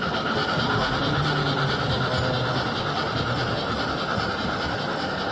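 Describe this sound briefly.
Gauge 1 model steam locomotive running, with a steady steam hiss and rapid, even chuffing.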